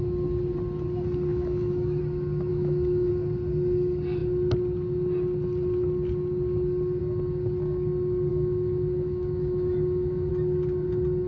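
Cabin of an Airbus A320 taxiing after landing: the jet engines at idle and the cabin air give a steady hum, one clear tone over a low rumble, with a single sharp click about five seconds in.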